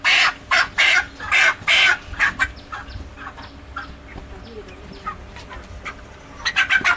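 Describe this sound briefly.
Broiler chickens squawking.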